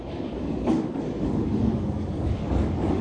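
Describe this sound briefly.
London Underground tube train running along the platform.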